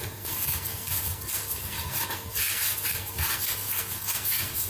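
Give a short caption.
Hands rolling and braiding strands of bread dough on a wooden cutting board: a string of soft, irregular rubbing strokes and light knocks.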